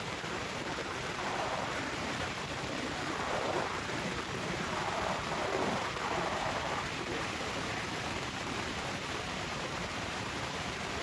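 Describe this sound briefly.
Long strings of red Chinese firecrackers going off on the ground in a continuous, rapid crackle of small bangs.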